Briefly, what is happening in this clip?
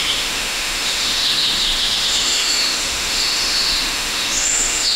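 Songbirds singing: many short chirps, whistles and quick trills overlapping over a faint steady hiss, louder in a few clusters.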